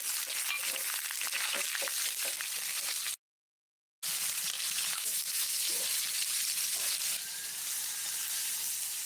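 Spices sizzling in hot oil in a large metal wok: green chillies, dried red chillies, bay leaves and panch phoron, then sliced onions, with a flat metal spatula scraping and stirring. The sizzle cuts out for under a second near the middle and is a little quieter toward the end.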